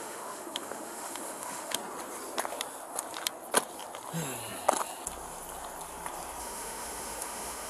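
Scattered clicks, knocks and footsteps on gravel as a car's passenger side is searched, with a steady low hum coming in about four and a half seconds in.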